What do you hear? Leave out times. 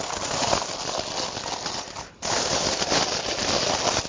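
Aluminium foil crinkling and crumpling as it is folded and pinched shut into a sealed cooking parcel.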